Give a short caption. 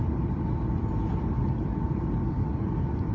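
Airliner cabin noise inside a Boeing 737 descending toward landing: a steady low rumble of engines and rushing air, with a faint steady tone on top.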